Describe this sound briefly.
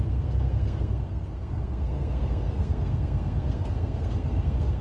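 Steady low rumble of engine and road noise heard from inside a vehicle's cab while driving at highway speed.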